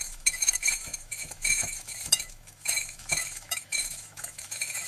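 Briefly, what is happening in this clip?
Dried popcorn kernels being rubbed off the cob by hand, clicking and rattling into a bowl in quick runs with short pauses.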